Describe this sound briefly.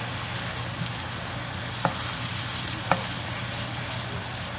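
Onion, tomato and dried shrimp sizzling in oil in a nonstick wok while a wooden spatula stirs them, with scattered light clicks of the spatula against the pan. A steady low hum sits underneath.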